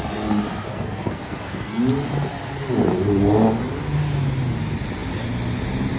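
Cars driving past on the road with engines running; about two to three seconds in, one car accelerates with a rising engine note, the loudest moment.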